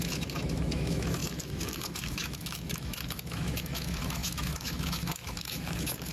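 Dense crackling and scratching of stag beetles' clawed feet and mandibles scrabbling on a bark-covered log as they grapple, heard close up, over a steady low rumble.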